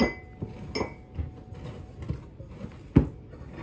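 Hands squishing and working sticky flour-and-water dough in a glass mixing bowl, with a series of sharp glass clinks and knocks, a few ringing briefly. The loudest is a dull thump a little after three seconds.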